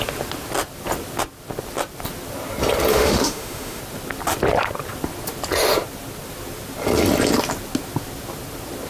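Broth of janchi-guksu (Korean noodle soup) being drunk straight from the bowl, heard close up: several loud sips, the longest about three and seven seconds in, with small mouth clicks between.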